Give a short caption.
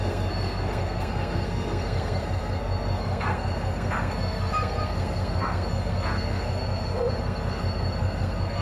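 071 class diesel locomotive's General Motors EMD V12 two-stroke engine running with a steady throbbing beat as it slowly hauls a rake of empty timber wagons, with several short wheel-flange squeals and a few sharp clanks from the wagons.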